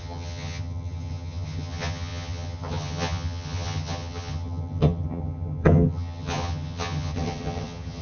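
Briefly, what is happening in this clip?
Household handling noises: scattered soft clicks and knocks.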